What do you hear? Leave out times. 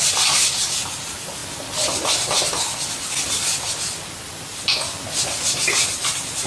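Whiteboard eraser wiping marker writing off a whiteboard.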